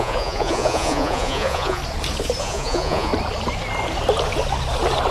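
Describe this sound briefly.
Shallow chalk stream running and burbling close by, a steady wash of moving water.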